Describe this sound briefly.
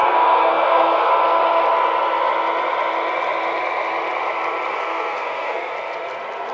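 HO scale model train, a string of 4-bay hopper cars behind a diesel locomotive, rolling past on the track: a steady whirring and clattering of wheels on rail with a steady hum underneath.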